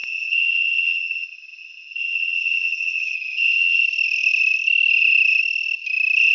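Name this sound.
insect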